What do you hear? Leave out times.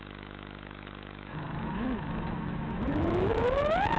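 Small FPV quadcopter's brushless motors and propellers.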